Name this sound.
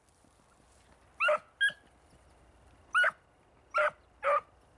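dog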